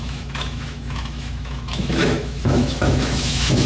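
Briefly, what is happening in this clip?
Scissors cutting through brown pattern paper: a string of short, crisp snips.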